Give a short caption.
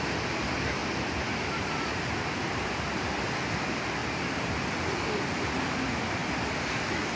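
Sea surf breaking and washing onto a pebble-and-sand beach: a steady, unbroken rush of waves.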